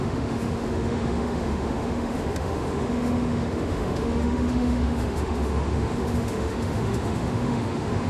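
Steady city street traffic noise, with a city bus's engine running at the curb: a continuous low rumble and a hum that swells now and then.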